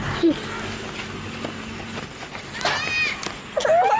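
A toddler's voice: a short high whine about three seconds in, then choppy fussing sounds near the end as he starts to cry. A brief thump about half a second in is the loudest sound.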